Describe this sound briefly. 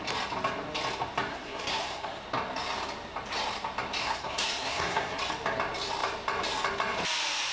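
Irregular clicks, knocks and rubbing as plastic car body trim and its clips are handled and worked by hand.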